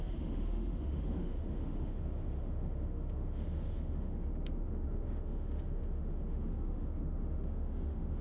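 Fishing boat's engine running under way, a steady low rumble with wind buffeting the microphone. A few light clicks near the middle and end.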